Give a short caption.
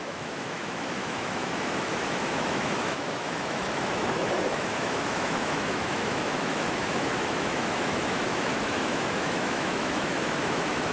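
Whitewater rapids rushing steadily over rock.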